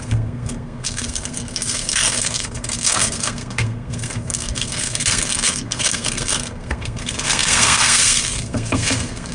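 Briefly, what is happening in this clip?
Trading-card pack wrappers crinkling and being torn open.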